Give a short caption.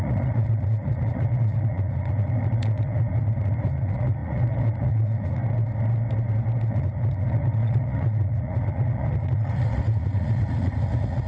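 Loud, steady rumble of wind and road vibration picked up by a handlebar-mounted GoPro on a bicycle riding over wet pavement, with a steady low hum underneath.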